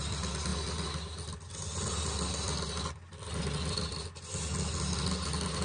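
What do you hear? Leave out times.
Wood-turning chisel cutting a spinning wooden vase blank on a lathe.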